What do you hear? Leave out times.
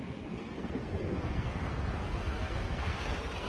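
Atlantic surf breaking and washing around a concrete jetty and up a sandy beach, with wind on the microphone. It is a steady rush that swells and falls with each wave.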